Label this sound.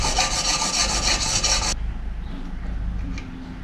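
file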